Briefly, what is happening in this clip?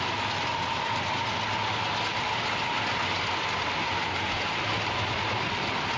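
Model trains running on the layout.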